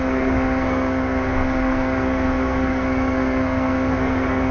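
A steady hum with a constant low tone and several fainter steady overtones.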